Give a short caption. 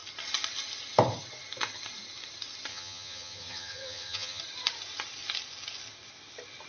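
Fried rice being spooned onto a hot sizzler plate, sizzling with a steady hiss, while a wooden spatula scrapes and taps against the pan and plate.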